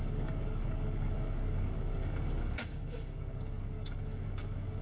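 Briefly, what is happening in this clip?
Heavy truck's diesel engine running steadily, heard from inside the cab as it rolls slowly.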